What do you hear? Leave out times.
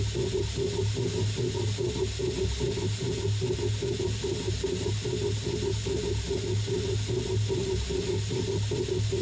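Lathe-mounted slotting attachment cutting internal splines in a steel workpiece, with a rapid, even pulse from its cutting strokes over a low machine hum.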